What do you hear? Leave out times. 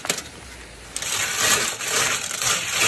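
Wet clams being scrubbed against each other by hand in a steel bowl.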